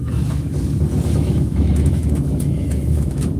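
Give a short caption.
Steady low rumble inside a cable car cabin as it travels up its ropes, with faint clicks above it.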